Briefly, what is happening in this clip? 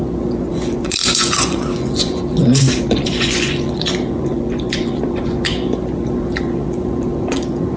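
Close-up mouth sounds of a person eating seafood picked apart by hand: wet chewing and lip smacks.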